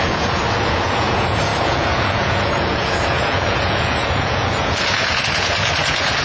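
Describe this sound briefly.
Steady low rumble.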